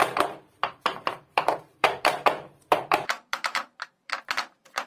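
A square metal cake tin full of batter knocked repeatedly against the countertop, a quick run of sharp knocks about two to three a second that gets faster partway through, settling the batter so it lies level.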